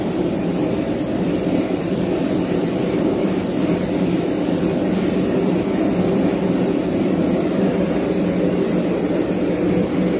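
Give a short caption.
Combined rice milling machine running: a steady mechanical drone of its motors, fans and milling, with a hum and a hiss.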